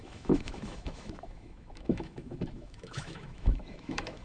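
Several knocks and thuds from moving about and handling things in a fishing boat, the loudest a little before three and a half seconds in.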